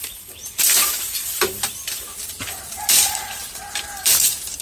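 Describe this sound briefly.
Machete blade chopping a thin bamboo stick.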